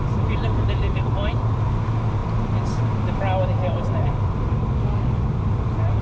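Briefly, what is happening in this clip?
Steady road and engine noise inside a moving car's cabin, a deep continuous rumble.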